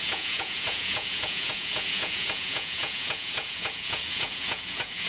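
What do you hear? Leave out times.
Excavator-mounted rock saw, its large circular blade grinding through wet rock while the excavator runs.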